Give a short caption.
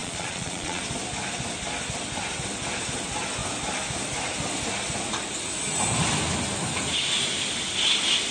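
Automatic wire mesh panel welding machine for 3–6 mm steel wire running, giving a steady hissing, clattering noise.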